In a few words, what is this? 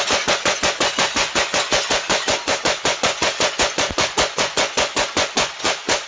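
rifle gunfire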